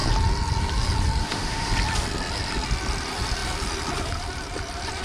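Stark Varg electric dirt bike's motor whining at a steady pitch as it is ridden, over low wind rumble on the microphone that eases about one and a half seconds in.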